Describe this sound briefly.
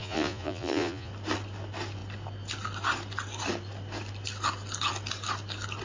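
Person biting and chewing carbonated ice: repeated crisp crunches that come in dense clusters, with quieter chewing between them. Under it runs a steady low hum.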